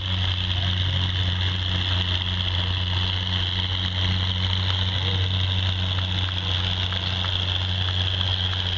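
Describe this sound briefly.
Oliver farm tractor engine running steadily under load as it pulls a weight-transfer sled, with an even low hum and no big changes in revs.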